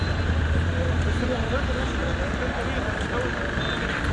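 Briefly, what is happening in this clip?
Outdoor street background: a steady low traffic rumble with indistinct voices talking.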